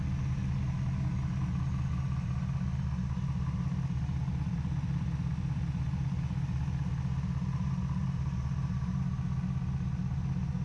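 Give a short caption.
Dodge Dakota R/T's 410 stroker V8 idling steadily as it warms up after a cold start.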